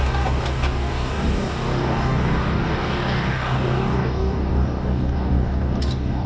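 Kenworth semi truck's diesel engine idling steadily with a low, throbbing rumble. Several sharp metal clinks about five and a half seconds in, from tie-down chains being pulled out of the trailer deck.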